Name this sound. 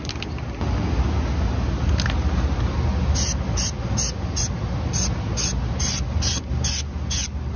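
aerosol spray can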